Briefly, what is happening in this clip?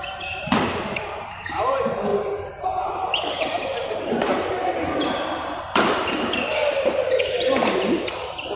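Badminton rackets striking a shuttlecock in a doubles rally.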